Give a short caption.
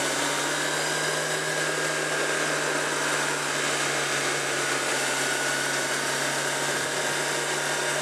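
Suzuki GSX650F's inline-four engine running at steady cruising revs under wind rush.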